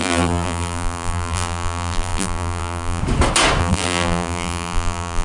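Knocks and scuffs of a person climbing into the sheet-metal base cabinet of a stainless steel gas grill: a bump just after the start, then a sharp knock about three and a half seconds in, followed at once by another scuff.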